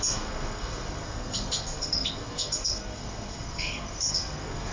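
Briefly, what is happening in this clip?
European goldfinches of the large 'major' race giving short, high chirps and call notes, scattered irregularly and sometimes in quick pairs, over a steady low background rumble.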